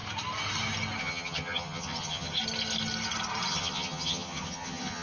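Tuyo (dried salted fish) frying in hot oil in a wok: a steady sizzle with crackling and a few sharp pops.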